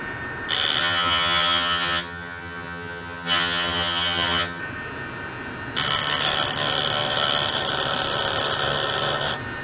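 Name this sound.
ultrasonic probe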